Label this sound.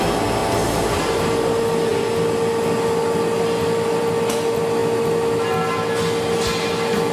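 industrial machine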